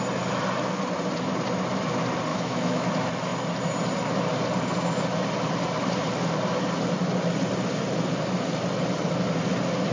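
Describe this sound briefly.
RAF helicopter sitting on the ground with its engines and rotors running: a loud, steady noise with a thin constant high whine over it.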